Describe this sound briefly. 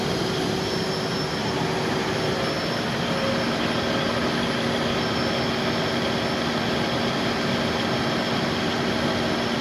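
Cummins KTA50 V16 turbocharged diesel engine of a 1500 kVA generator set running steadily, fully warmed up, as one loud even hum with no breaks.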